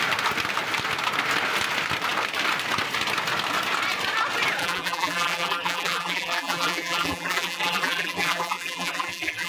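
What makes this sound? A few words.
hail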